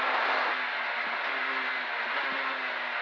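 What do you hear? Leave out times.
Proton Satria S2000 rally car's 2-litre four-cylinder engine running hard at high revs, heard from inside the cabin.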